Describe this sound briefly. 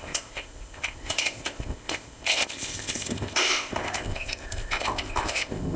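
Metal shift linkage parts of a VW Cabriolet being handled and fitted back together by hand: scattered clicks, clinks and knocks.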